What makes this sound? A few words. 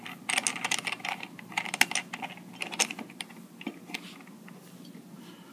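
plastic puzzle pieces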